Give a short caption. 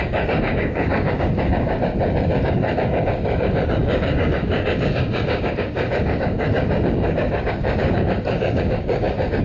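Large-scale garden-railway model of a narrow-gauge steam locomotive running along ballasted track, heard on board: a steady rumble and rattle of wheels and running gear.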